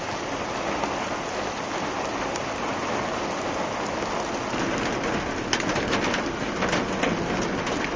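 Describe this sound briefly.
Heavy rain pouring down on a road and hissing steadily.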